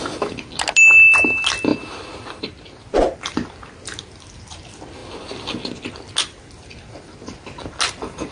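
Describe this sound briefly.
Close-up mouth sounds of eating by hand: wet chewing, lip smacks and small clicks as rice and curried chicken liver and gizzard are chewed.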